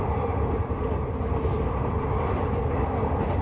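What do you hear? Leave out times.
KiHa 126 diesel railcar running at speed, heard from inside the cabin: a steady low diesel drone with rail and wheel noise.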